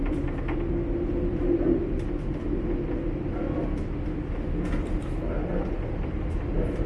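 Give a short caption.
Steady running noise heard inside a Shanghai Metro Line 10 subway car: a continuous low rumble with a steady hum, and scattered light clicks and rattles.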